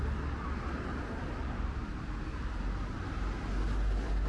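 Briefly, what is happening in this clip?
City street traffic.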